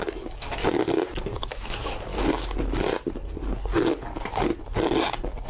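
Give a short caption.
Close-miked chewing and crunching of frozen ice chunks: a dense, continuous run of crackling crunches in a steady chewing rhythm.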